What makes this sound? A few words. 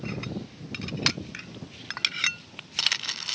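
snail shells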